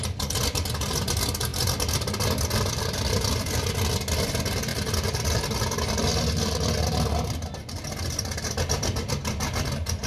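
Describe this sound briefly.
Apache 41 powerboat's inboard engines running at low speed, a deep, steady engine sound with water churning at the stern as the boat manoeuvres slowly out of its berth.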